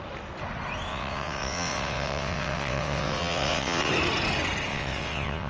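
Arrma Senton 4x4 Mega RC truck driving on asphalt. Its brushed electric motor whines, rising and falling in pitch with the throttle, and the truck is loudest as it passes close about four seconds in.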